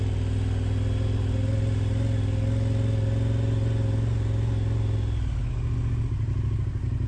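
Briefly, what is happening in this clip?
A vehicle engine running steadily on the move.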